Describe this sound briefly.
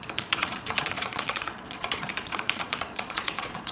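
Fast, steady typing on a Knewkey Rymek typewriter-style mechanical keyboard: a dense stream of key clicks and clacks, broken by a few short pauses.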